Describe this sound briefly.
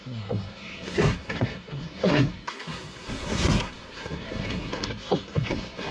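Canoe being paddled: irregular splashes and knocks of paddle strokes in the water.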